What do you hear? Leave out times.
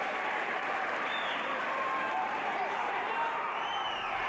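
Arena crowd cheering, shouting and applauding, a steady din of many voices, reacting to a kickboxer knocked down by a high kick.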